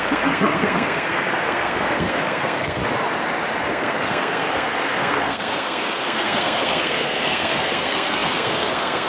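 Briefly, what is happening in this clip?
River rapids: white water rushing steadily over rocks.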